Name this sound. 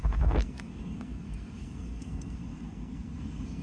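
outdoor rumble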